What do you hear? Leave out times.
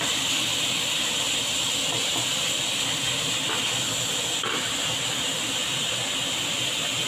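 Diced ham sizzling steadily in a nonstick frying pan.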